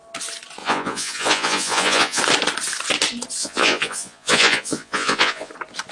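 Sheets of paper rustling and crinkling close to the microphone in dense, irregular handling noises, starting about half a second in.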